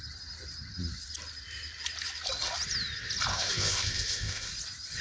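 Creek water splashing and sloshing at the bank as a common carp is let go by hand and kicks free into the water.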